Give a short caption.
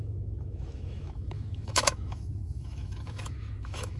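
Steady low rumble of a car's engine and road noise heard from inside the cabin, with a few sharp clicks.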